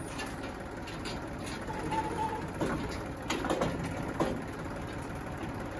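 Tractor engine running steadily at low revs during hitching to a trolley, with a few short knocks about halfway through.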